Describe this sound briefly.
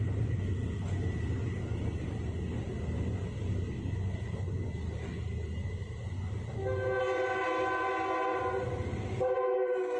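Passenger express train pulled by a diesel-electric locomotive rolling past, with a steady low engine drone and the rumble of coaches on the rails.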